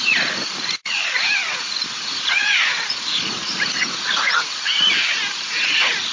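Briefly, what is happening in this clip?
White stork chicks begging for food: a steady stream of short, squeaky rising-and-falling cries.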